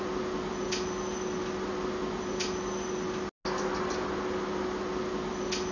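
Background noise of the recording: a low steady hiss with a faint electrical hum, broken by three faint ticks and a split-second dropout a little past halfway.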